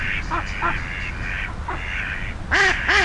Avenue Alexandre de Lavergne, Merville-Franceville-Plage, France - Ducks
Ducks at Merville-Franceville-Plage, Zoom H6